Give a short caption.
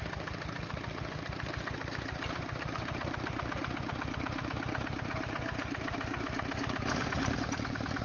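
Single-cylinder Dongfeng diesel engine of a walk-behind hand tractor running steadily at low speed, with a rapid, even firing beat while the tractor is driven along.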